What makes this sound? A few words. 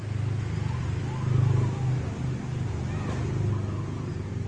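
vehicle engine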